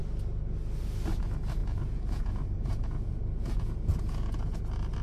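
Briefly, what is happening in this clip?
SsangYong Korando's engine idling steadily, heard from inside the cabin.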